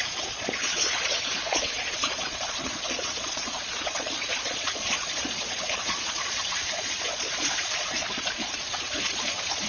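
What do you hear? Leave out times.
Water gushing steadily from an irrigation pump's outlet pipe and splashing onto the ground and into a field channel.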